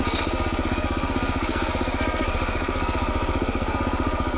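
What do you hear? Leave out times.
Dirt bike engine idling steadily close by.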